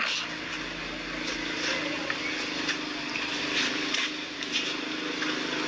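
A motor running steadily with a low, even hum over a hiss, with a few short clicks.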